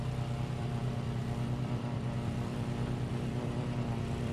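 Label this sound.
snowblower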